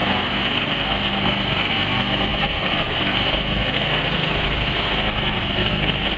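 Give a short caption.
Homemade bawad outboard mud motor engine running at a steady, even speed.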